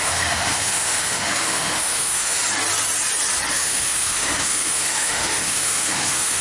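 Compressed-air paint spray gun, a siphon-feed type with its paint cup hanging below, hissing steadily as it sprays paint onto a car door.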